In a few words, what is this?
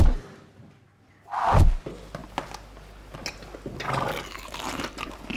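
thump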